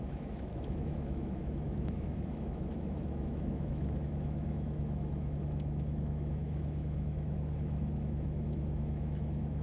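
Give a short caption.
A car's engine and road noise heard from inside the cabin while driving on a snow-covered road.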